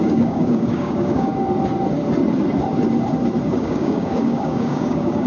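Passenger train coaches rolling past close by, a loud, steady rumble and rattle of wheels on the rails. Brief faint tones come and go over it.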